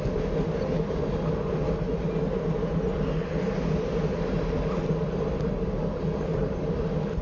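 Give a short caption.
Freight train of tank cars and box cars running on the tracks alongside, a steady rumble, with road traffic passing.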